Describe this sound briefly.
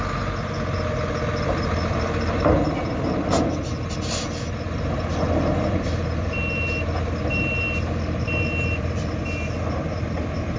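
Diesel engine of a mobile truck crane running as the truck reverses over steel plates.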